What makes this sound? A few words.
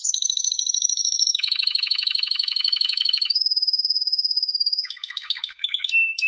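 canary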